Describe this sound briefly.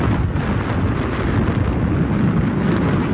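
Loud, steady wind buffeting the microphone: a dense rushing roar with no break.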